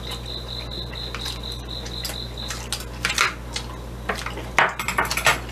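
Metal chopsticks clicking against a small ceramic dipping bowl, a few sharp clinks, the loudest about three and four and a half seconds in.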